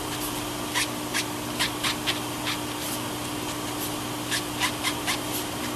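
Tombow brush-tip marker strokes on cardstock while colouring in, with a string of short, scratchy, irregular strokes about two a second. A faint steady hum runs underneath.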